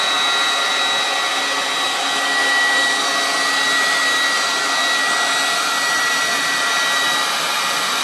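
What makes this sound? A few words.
hair dryer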